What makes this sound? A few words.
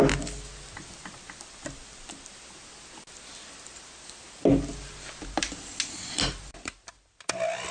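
hand mixer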